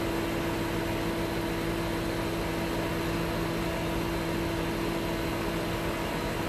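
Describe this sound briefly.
Scania R truck's diesel engine running steadily, a continuous hum with several steady tones, driving the hydraulics of the truck-mounted loading crane as the crane boom is moved.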